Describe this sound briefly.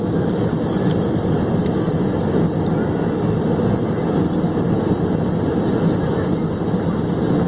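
Steady jet-engine and airflow rumble heard inside an airliner's cabin from a window seat over the wing, as the plane moves along the ground before takeoff.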